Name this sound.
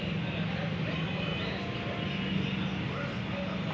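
traffic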